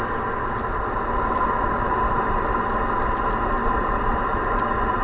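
Steady in-flight drone of a 2013 Diamond DA40 NG's Austro AE300 turbo-diesel engine and propeller in cruise, heard inside the cabin, with a constant hum and no change in power.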